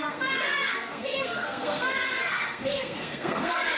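High-pitched children's voices shouting and calling out, several separate shouts one after another.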